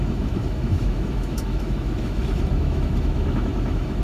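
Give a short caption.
Steady low rumble of a car cabin with the engine running.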